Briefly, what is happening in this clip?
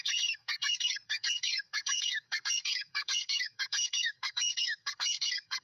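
Grey francolin calling.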